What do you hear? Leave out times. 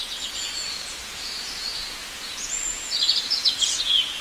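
Several birds singing and chirping: many short, high twittering calls and trills, coming in clusters, over a faint steady hiss.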